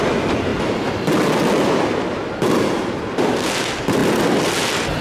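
Aerial fireworks bursting: a string of sudden bangs about a second apart, each one trailing off before the next.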